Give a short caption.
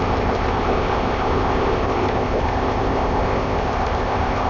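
Forge fire under forced air, running with a steady loud roar and rumble while it heats a borax-fluxed, layered steel billet for forge welding.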